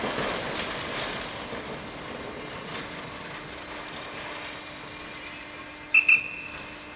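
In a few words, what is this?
tram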